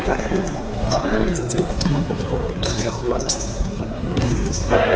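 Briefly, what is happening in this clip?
Futsal ball being kicked and bouncing on a sports-hall court, the hits echoing in the hall, over spectators' chatter.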